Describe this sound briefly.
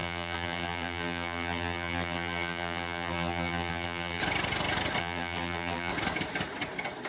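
A motor running steadily with a fast rattle.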